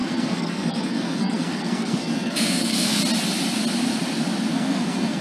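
NJ Transit commuter rail coaches rolling past, with a steady low rumble of steel wheels on the rails. About two and a half seconds in, a loud hiss comes in suddenly and holds.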